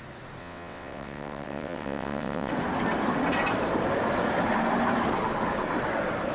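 Tatra KT4D articulated tram pulling out of the stop and passing close by. Its running noise swells to a peak about four and a half seconds in, then fades, with a brief clatter just before three and a half seconds in.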